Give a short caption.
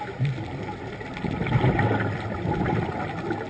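Scuba diver's regulator breathing underwater.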